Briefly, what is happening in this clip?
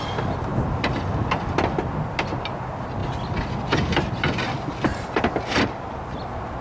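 Clay S-tiles clinking and knocking against one another as they are handled and set into place on the roof.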